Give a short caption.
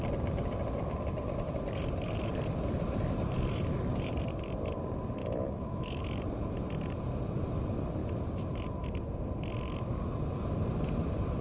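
Steady wind rush over an onboard camera on a Radian RC glider in flight, with the faint, even hum of its electric motor and spinning propeller underneath.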